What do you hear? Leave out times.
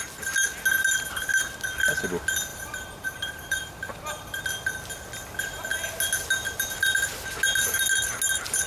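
A dog's collar bell ringing in quick, irregular jingles as the dog runs and searches through long grass. It is one clear, high ring with no pauses of more than a moment.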